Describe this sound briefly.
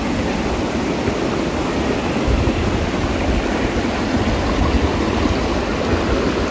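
Mountain stream water rushing steadily over rocks and small cascades.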